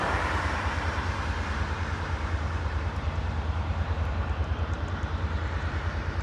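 Diesel locomotive engine running unseen, a steady low throbbing rumble.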